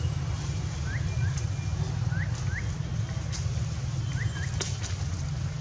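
Steady low outdoor rumble with about six short rising chirps scattered through the middle, and one sharp click about four and a half seconds in.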